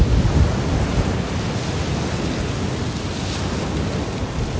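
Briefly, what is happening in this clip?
Ocean waves washing onto the shore, with wind buffeting a phone's microphone.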